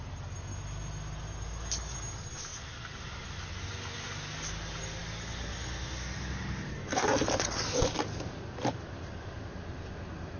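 DAF XF 105 truck's diesel engine, a PACCAR MX straight-six, running at low speed, heard from inside the cab, with a thin high whine for the first half. About seven and a half seconds in, a cluster of loud knocks and rattles lasting a couple of seconds.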